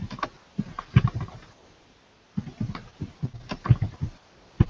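Typing on a computer keyboard: irregular runs of sharp key clicks separated by short pauses.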